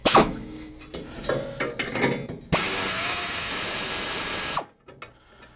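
Air ratchet running for about two seconds, a steady high hiss and whine, spinning out a 7/16 bolt, then cutting off suddenly. Before it, a sharp metal clank and lighter clicks of the tool being fitted on the bolt.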